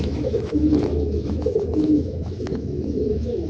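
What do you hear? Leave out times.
A flock of racing pigeons cooing continuously, many overlapping calls at once. A few brief noisy bursts cut across the cooing.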